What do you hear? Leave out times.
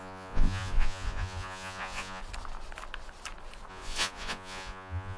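Cats eating treats from a slow-feeder puzzle bowl: irregular crunching clicks and crackles as they chew and nudge the bowl.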